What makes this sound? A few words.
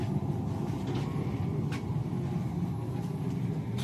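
rumble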